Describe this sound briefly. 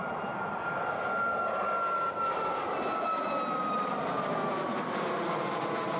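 Jet engines of a Boeing 737 MAX (CFM LEAP-1B turbofans) at takeoff thrust as the airliner climbs out: a loud rushing noise with a high whine that slides down in pitch as it passes.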